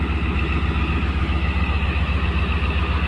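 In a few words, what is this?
locomotive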